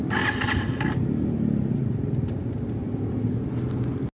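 Motorcycle engine idling steadily in neutral, heard from the saddle, with a short burst of higher-pitched noise about half a second in. The sound cuts off abruptly near the end.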